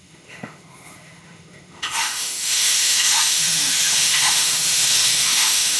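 Chowmein noodles and vegetables being tossed on a hot flat griddle. After a quiet start with a single click, a loud, steady sizzle starts suddenly about one and a half seconds in as the noodles hit the hot surface.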